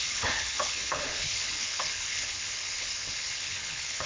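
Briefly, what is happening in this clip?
Diced chicken sizzling in hot olive oil in an electric frying pan, with a wooden spoon scraping and knocking against the pan as the pieces are stirred.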